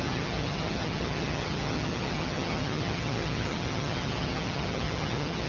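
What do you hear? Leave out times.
Steady, even rushing noise of running water from an indoor garden river, with no distinct events.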